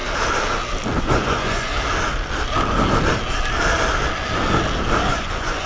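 Electric off-road motorbike's motor whining, the pitch rising and falling as the throttle opens and closes, over the rumble of the tyres on dirt, with a few thuds from the bike over the whoops.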